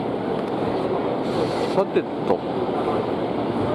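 Electric commuter train moving alongside the station platform, a steady rumble with voices mixed in and a short hiss about one and a half seconds in.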